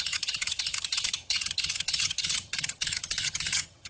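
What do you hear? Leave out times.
Fast typing on a May Pad macropad fitted with lubed-spring Akko CS Ocean Blue tactile switches in hot-swap sockets, under cherry-profile dye-sub keycaps: a dense clatter of keystrokes.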